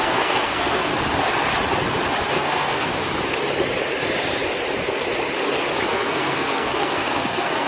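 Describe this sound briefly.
A creek in flood, swollen and muddy from heavy rain.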